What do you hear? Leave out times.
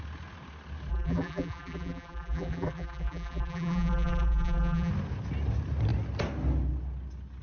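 Dump truck engine running steadily at raised revs while its hydraulic hoist tips the bed and soil pours out.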